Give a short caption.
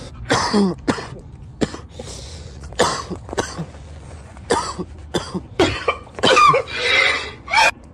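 A man coughing hard in repeated short fits, with some throat clearing, the coughing that follows taking a dab of cannabis concentrate.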